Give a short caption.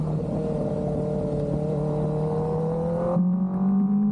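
Motorcycle ride heard from an on-bike camera: heavy wind rush with engine noise underneath while riding in traffic.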